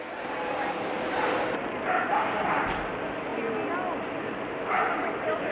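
A few short dog barks and yips over a background murmur of people talking.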